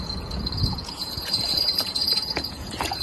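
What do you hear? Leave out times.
Shallow lake water splashing and trickling against shoreline rocks as a hooked catfish is brought in to the landing net, with small knocks of handling.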